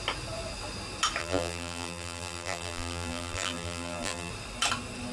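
Light clinks and taps of a spoon and a small ceramic bowl against a glass as cornflour is tipped into milk, about one a second at uneven spacing.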